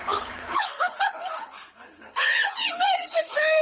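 A woman laughing hard, in high, drawn-out peals that are loudest in the last second and a half. A brief noisy rush comes right at the start.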